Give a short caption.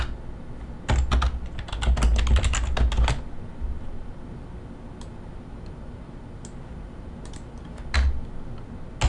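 Computer keyboard typing in several short bursts of keystrokes, with pauses between the bursts.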